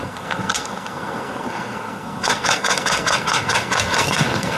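A rapid string of about a dozen sharp airsoft gun shots, roughly six a second, starting about halfway through and lasting about two seconds. A couple of fainter clicks come before it.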